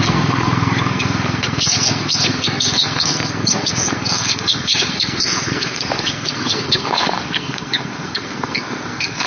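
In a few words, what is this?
monkey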